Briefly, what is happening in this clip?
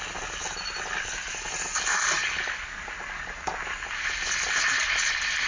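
Steam wand of a vintage Atomic stovetop espresso machine frothing milk in a glass, on a good head of steam.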